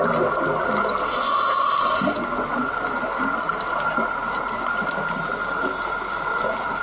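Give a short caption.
Scuba diver breathing through a regulator underwater.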